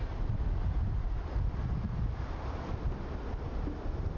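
Wind buffeting the microphone: a loud, steady rushing with a deep rumble.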